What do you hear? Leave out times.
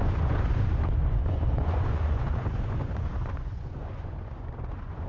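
Heavy wind buffeting on the microphone, a loud low rumble.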